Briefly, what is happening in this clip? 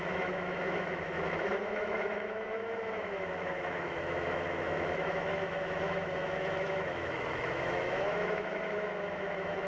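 DJI Phantom quadcopter's electric motors and propellers buzzing loudly and steadily, picked up by the camera mounted on the drone; the pitch wavers up and down a little several times as the drone adjusts its flight.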